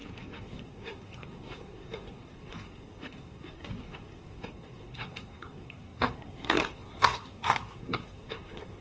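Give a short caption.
Close-miked eating: chewing with crunchy bites, in irregular runs of sharp crackles and mouth clicks.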